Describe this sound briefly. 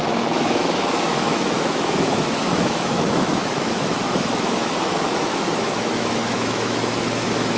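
Steady rush of a waterfall.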